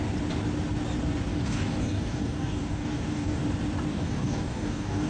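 Drilling rig machinery running steadily: a loud low drone with a constant hum, and a few faint metal clinks from the pipe tongs and drill pipe on the rig floor.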